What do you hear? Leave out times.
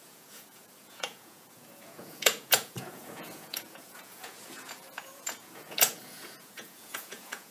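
Scattered metallic clicks and knocks at irregular intervals from a lathe apron gearbox being handled during reassembly, its levers being moved by hand.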